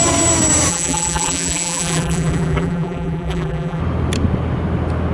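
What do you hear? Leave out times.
Walkera Runner 250 racing quadcopter's brushless motors buzzing in flight, the pitch surging up and down in swells as the throttle is worked.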